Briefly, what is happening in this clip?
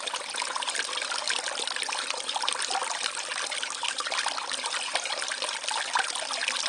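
Small woodland brook babbling steadily: a continuous trickle and splash of shallow running water, full of fine droplet sounds, with little low rumble.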